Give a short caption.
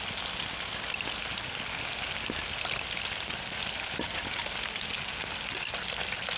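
Battered squid deep-frying in a pot of hot oil.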